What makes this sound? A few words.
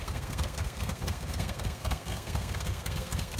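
tractor engine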